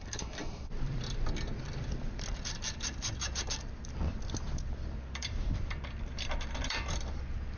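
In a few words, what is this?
ratchet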